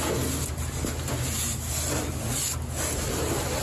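A gloved hand wiping rust remover over the bare, sanded steel underside of a 1960 Cadillac hood: repeated rubbing swishes about twice a second, with a single sharp tick about half a second in. A steady low hum runs underneath.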